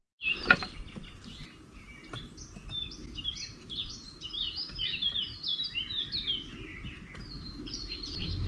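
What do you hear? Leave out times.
Small birds chirping and singing in quick, busy runs of short high notes, with a few sharp knocks or clicks scattered through.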